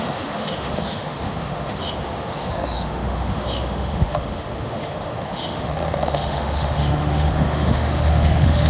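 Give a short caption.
Pony of the Americas mare's hooves walking in soft arena sand, with small birds chirping throughout.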